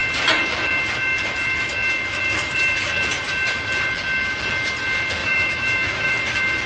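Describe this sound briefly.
Loaded freight cars (gondolas and boxcars) of a passing freight train rolling by: wheels clicking and clattering over the rail joints.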